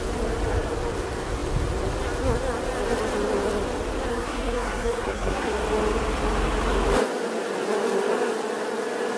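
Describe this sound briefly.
Many honeybees buzzing together in a continuous, steady drone.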